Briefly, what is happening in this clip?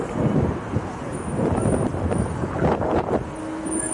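Road traffic passing on the bridge roadway below: a rumble of cars and trucks.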